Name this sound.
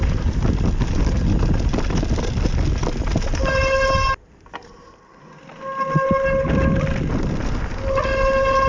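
mountain bike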